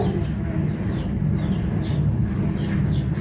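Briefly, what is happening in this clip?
Young chicken peeping steadily.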